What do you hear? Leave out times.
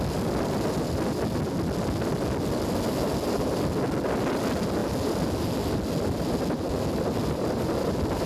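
Wind rushing steadily over a helmet-mounted camera's microphone while riding, mixed with the running of a Junak M12 Vintage 125 cc motorcycle's engine at a steady cruise.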